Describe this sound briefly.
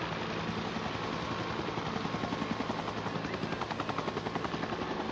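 Helicopter flying low, its rotor blades beating fast and steadily over the engine's drone.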